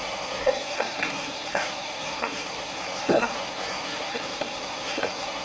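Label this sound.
hands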